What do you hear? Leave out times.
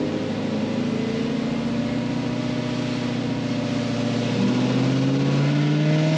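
2017 Chevrolet Camaro V8 with a heads-and-cam package making a full-throttle pull on a chassis dyno.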